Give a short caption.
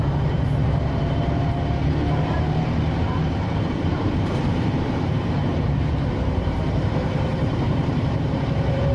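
Articulated city bus's diesel engine and drivetrain heard from inside the passenger cabin while under way.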